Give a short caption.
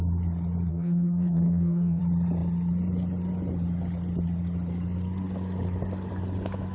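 Jet ski engine running at low speed.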